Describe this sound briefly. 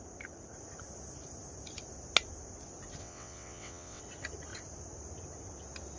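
A steady high insect chorus of trilling crickets.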